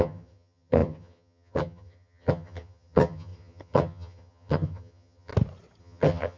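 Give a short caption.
Wooden pestle pounding boiled cocoyam in a wooden mortar to make achu.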